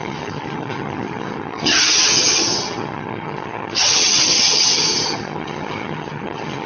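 Two loud hisses through the teeth from a person: the first starts suddenly about one and a half seconds in and lasts about a second, the second comes about two seconds later and fades out over about a second and a half.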